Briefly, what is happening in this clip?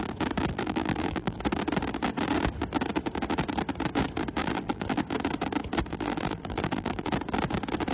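Aerial fireworks display: a few separate shell bursts.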